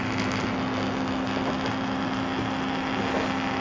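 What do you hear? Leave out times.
Stepper motors driven by an Arduino GRBL setup through a three-axis CNC driver board, turning with a steady low hum whose pitch steps up a couple of times as the step rate changes.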